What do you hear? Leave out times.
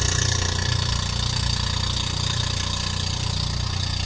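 Engine of a motorized outrigger boat (bangka) running steadily under way, a low continuous drone.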